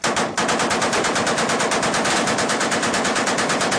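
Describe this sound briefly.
A fully automatic machine gun firing a few single shots and short bursts.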